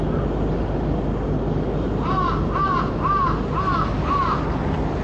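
A crow cawing, five short caws in quick succession about halfway through, over a steady low background rumble.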